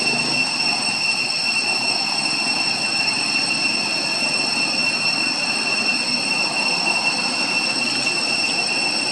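Steady high-pitched drone of insects: several sustained, unchanging tones held throughout.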